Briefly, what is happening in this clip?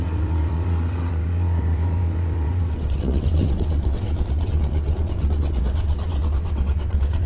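30-foot Phantom Pro-Stock V offshore race boat's engine running at low, idle-level speed.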